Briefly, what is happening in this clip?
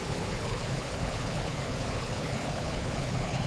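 Waterfall on the River Clyde in heavy flow, a steady, unbroken rush of falling water, deepest in the low end.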